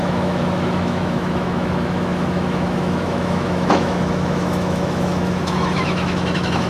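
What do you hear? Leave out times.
Northstar commuter train standing at the platform with a steady hum from its idling equipment.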